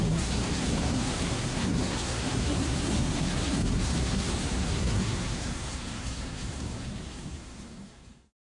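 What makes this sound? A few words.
rain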